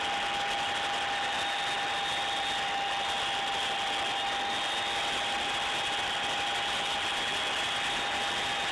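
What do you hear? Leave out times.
Boeing CH-47 Chinook tandem-rotor helicopter in flight, heard from inside the cabin: loud, steady noise with a constant high whine over it.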